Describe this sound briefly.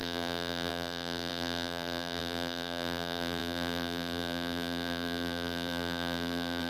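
Electric motor and propeller of an FPV model aircraft, heard through its onboard camera: a steady multi-pitched whine and hum over rushing air noise, its pitch shifting only slightly as the throttle changes.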